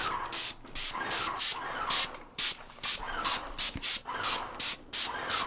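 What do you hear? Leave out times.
Paint sprayer spraying trim boards.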